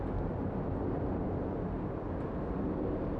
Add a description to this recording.
Recorded above the train tracks on the pedestrian bridge in Strathcona.